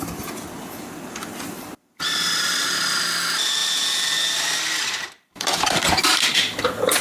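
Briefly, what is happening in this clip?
Small electric food processor with a shredding disc grating carrots.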